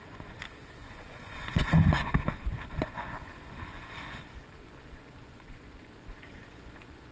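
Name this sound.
camera handling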